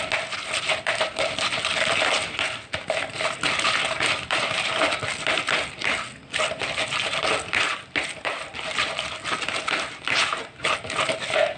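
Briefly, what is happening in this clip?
A plastic rice paddle stirring and pressing a wet, crumbly fish-bait dough against the side of a plastic bowl: a continuous run of irregular scraping and squishing strokes.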